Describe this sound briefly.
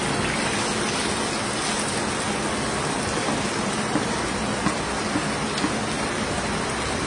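Chicken and vegetables sizzling steadily in hot oil in a wok.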